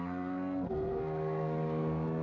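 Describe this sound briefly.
Onboard sound of a Yamaha YZF-R7's parallel-twin engine at racing speed, revving up and down through the gears.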